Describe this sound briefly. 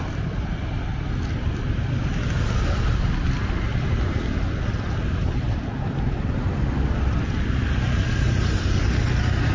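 Steady road-traffic and riding noise: engine and tyre rumble with a noisy haze.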